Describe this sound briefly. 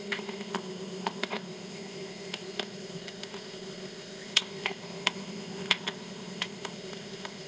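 Steady electrical hum, with scattered sharp clicks and taps of the vacuum cleaner's plastic housing being handled, unlatched and pried apart with a screwdriver.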